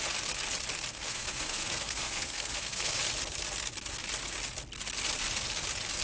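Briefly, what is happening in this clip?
Pea-size hail pelting a vehicle's windshield and roof, heard from inside the cabin: a dense, continuous clatter of small ice impacts at heavy rates.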